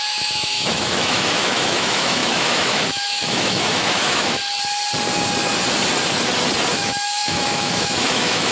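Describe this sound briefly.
Angle grinder running with a steady high whine, its disc grinding a metal tube and throwing sparks. The grinding hiss breaks off and comes back many times as the disc is lifted and pressed again.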